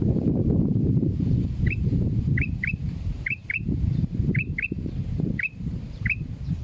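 Male black-crested bulbul (kutilang emas) giving short, sharp whistled notes, often in quick pairs, repeated about every second. The title presents them as the call of a frightened male. A loud, uneven low rumble runs underneath.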